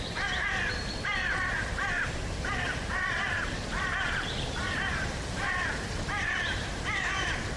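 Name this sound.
crow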